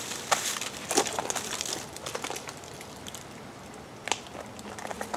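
Dry leaves and brush crackling and rustling, with scattered sharp snaps and clicks, as a man hangs his weight from a hiking stick hooked over a tree branch and scrambles against the trunk.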